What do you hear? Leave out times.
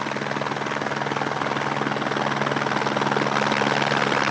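Airbus Helicopters H145 D3 running.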